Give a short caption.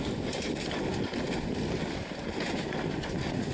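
Dirt bike engine running, with wind buffeting the microphone and scattered knocks.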